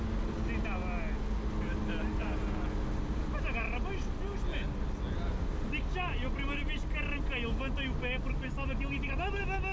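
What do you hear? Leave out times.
Honda S2000's four-cylinder VTEC engine heard from the cabin under hard acceleration: the revs climb high, drop sharply at two quick upshifts and climb again.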